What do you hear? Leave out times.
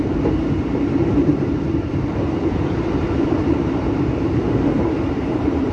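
Cabin running noise of an ex-Tokyo Metro 6000 series electric commuter train moving along the line: a steady rumble of wheels on rail with a constant drone that does not rise or fall.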